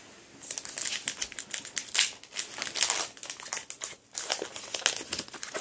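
Plastic-foil booster pack wrapper crinkling as it is handled and worked open, a dense irregular crackle starting about half a second in.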